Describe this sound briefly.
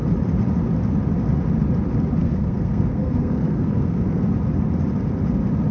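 Airbus A321-200 jet engines spooling up to take-off thrust, heard inside the cabin from a seat over the wing.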